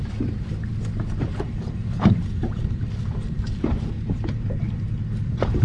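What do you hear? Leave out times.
A small leisure boat's engine idling with a steady low hum, with scattered knocks and slaps over it, such as water against the hull.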